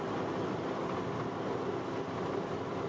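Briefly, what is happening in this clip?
Ferrari 458 Speciale's naturally aspirated V8 heard from inside the cabin at speed, under heavy wind and road noise.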